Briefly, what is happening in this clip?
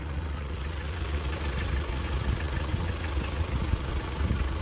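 Hyundai H1 van's engine idling with a steady low hum.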